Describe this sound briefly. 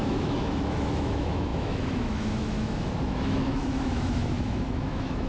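Twin Mercury Verado 300 V8 outboards running the boat at speed, a steady engine hum under heavy wind buffeting the microphone and water rushing past the hull.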